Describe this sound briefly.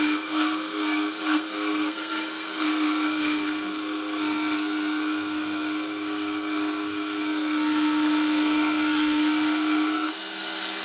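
Pégas 21-inch scroll saw running with a steady hum while its fine blade cuts through a wooden tree slice.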